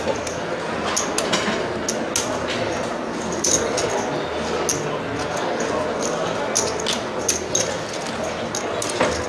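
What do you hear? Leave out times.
Poker chips clicking as they are handled and stacked at the table: many short, sharp clicks scattered throughout, over a faint murmur of voices.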